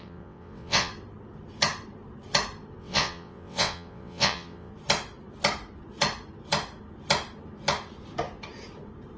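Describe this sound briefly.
Kitchen knife chopping carrots on a wooden chopping board.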